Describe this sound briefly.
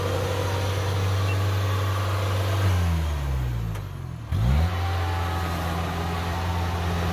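Kubota DC-60 combine harvester's engine running with a steady low hum.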